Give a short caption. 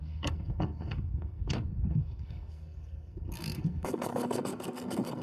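Socket ratchet wrench clicking in a quick, even run while it turns a 14 mm seat-rail bolt, after a few separate knocks and taps of the tool being fitted.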